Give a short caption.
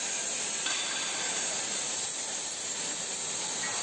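CNC torch cutting mild steel plate.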